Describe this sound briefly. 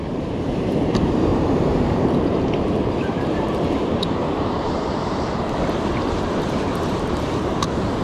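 Ocean surf washing up the beach, with wind buffeting the microphone; a few faint ticks sound over it.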